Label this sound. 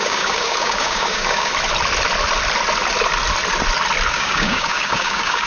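stream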